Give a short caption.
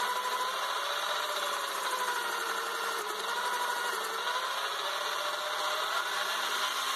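Lidl Parkside mini lathe's motor running while a chisel scrapes the spinning wooden workpiece, its whine wavering up and down in pitch as the tool bears on the wood.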